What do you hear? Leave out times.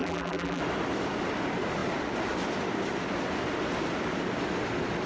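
New York City subway in an underground station.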